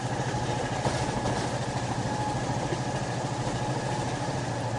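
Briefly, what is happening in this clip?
Steady running noise of a moving train heard from inside the carriage: a continuous low drone over an even rumble.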